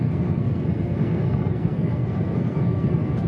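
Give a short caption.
Steady cabin noise of a Boeing 787 Dreamliner in cruise, heard from inside the cabin: an even, unbroken rush of airflow and its Rolls-Royce Trent 1000 engines, with a faint steady whine above it.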